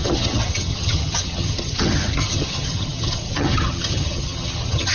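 Silicone spatula stirring and scraping fried rice in a nonstick pot: soft, irregular scrapes and taps, the loudest about two seconds in and near the end, over a low steady hum.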